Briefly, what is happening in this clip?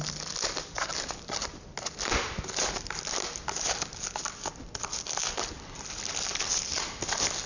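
Packaging being handled and unwrapped: crinkling and rustling with scattered sharp clicks and taps.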